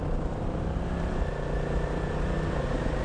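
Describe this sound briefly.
Honda Rebel 1100 DCT's parallel-twin engine accelerating hard.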